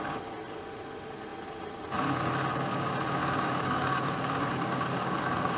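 Milling machine running with a freshly sharpened end mill cutting a metal block. The cut comes in about two seconds in as a louder, steady cutting sound over the spindle motor's hum, and it stops abruptly near the end. The cutter is sharp and cutting cleanly, throwing chips.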